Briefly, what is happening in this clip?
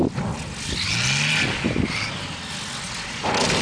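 Light single-engine propeller aircraft flying low and coming in to land, recorded outdoors with wind buffeting the microphone.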